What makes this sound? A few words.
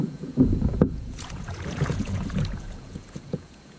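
kayak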